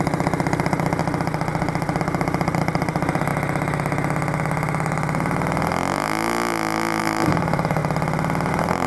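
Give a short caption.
RC scale Gipsy Moth biplane's model engine idling with an even, pulsing beat on the ground.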